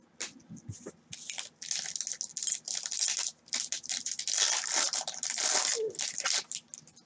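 Foil wrapper of a trading card pack being torn open and crinkled by hand: irregular crackling, loudest about four and a half to six seconds in.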